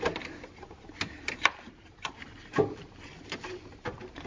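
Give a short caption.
An engine mount being twisted and worked by hand through a tight engine bay, knocking and scraping against the parts around it in irregular clicks and clunks.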